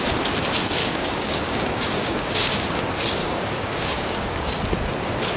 Pamphill, Dorset, UK - The spirit of King Arthur trapped in a Raven
I thought I was recording a Raven on Badbury Rings but a friend found a book recently that tells that King Arthurs Spirit was trapped in a raven there. If his spirit lives on, here it is captured in sound.